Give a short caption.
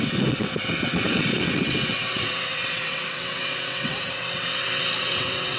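Align T-Rex 500 electric RC helicopter in flight: a continuous rotor and motor whine that shifts and glides in pitch as it manoeuvres, over an uneven low rumble.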